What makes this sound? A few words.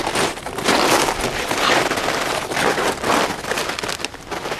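footsteps in snow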